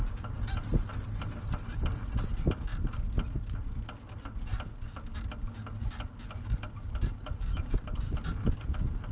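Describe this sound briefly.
Wind noise on the microphone as a bicycle dog trailer rolls along pavement, with a steady low rush and a busy rattle of small knocks from the trailer over the road surface.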